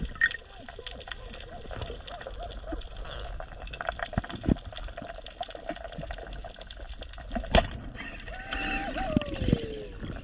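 Underwater sound on a reef: steady crackling clicks and low water rumble. There is one sharp crack about seven and a half seconds in. Then a muffled voice calls through the water for about two seconds, its pitch falling.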